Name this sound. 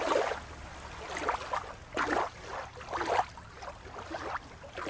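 water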